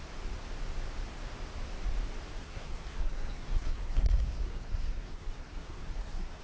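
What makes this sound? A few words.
wind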